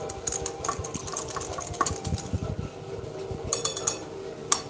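Steel wire whisk stirring a thick creamy sauce in a glass bowl, its wires clicking and tapping against the glass in quick irregular ticks, with a short flurry of taps near the end and one sharper click.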